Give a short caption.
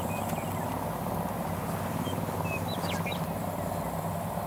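A steady low engine hum, even and unchanging.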